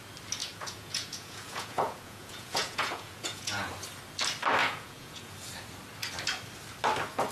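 Handling noise from a Hitachi CM4SB2 handheld cutter being turned over in the hands: scattered light knocks and clicks of its plastic and metal body, with one louder knock about four and a half seconds in.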